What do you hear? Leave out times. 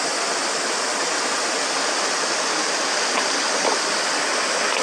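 Steady rush of a nearby mountain stream, an even wash of water noise with no change in level.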